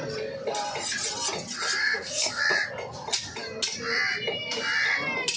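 A large knife chopping fish fillets into cubes on a wooden block: a few sharp chops, at the start and again in the second half. Crows caw four times in between, over a background of market voices.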